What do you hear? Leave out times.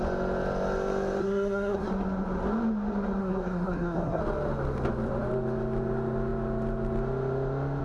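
Race car engine heard from inside the stripped, roll-caged cabin at racing speed, revs rising and falling through the corners.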